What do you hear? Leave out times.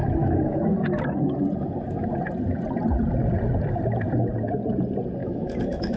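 Underwater bubbling and churning water from a diver's exhaust bubbles.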